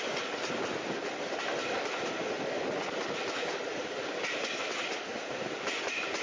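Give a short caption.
Diesel-hauled train running at a steady pace, its wheels clicking over the rail joints above a continuous rumble of running gear.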